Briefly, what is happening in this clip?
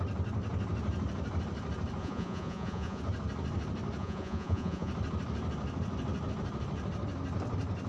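Small wooden fishing boat's inboard engine running steadily with a low, continuous hum.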